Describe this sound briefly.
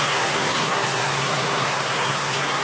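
Steady outdoor hiss.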